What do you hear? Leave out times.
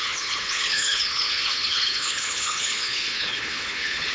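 Dense chorus of many seabirds calling over one another at a cliff breeding colony, the calls short and overlapping.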